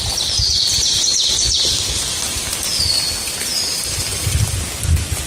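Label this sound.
bird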